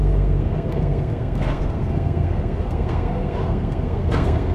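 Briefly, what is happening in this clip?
Semi truck's diesel engine running, heard from inside the cab.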